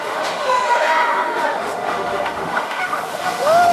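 Riders on a Matterhorn Bobsleds car screaming and whooping in long, wavering yells, over the rattling of the bobsled running on its steel track.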